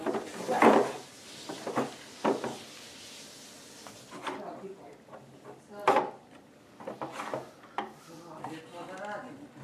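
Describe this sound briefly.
Small wooden dollhouse pieces, including a little wooden ladder, knocking and clattering against the wooden dollhouse as they are handled, in a string of light, irregular knocks.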